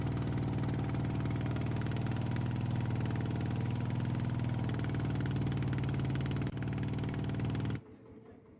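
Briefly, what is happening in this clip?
A small passenger boat's engine running steadily at a constant pitch under way.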